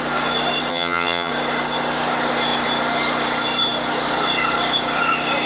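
Portable band sawmill running, its engine under load as the blade saws lengthwise through a log. A steady drone with high whining tones over it.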